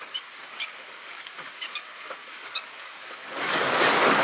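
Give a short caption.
Rain falling on shallow water.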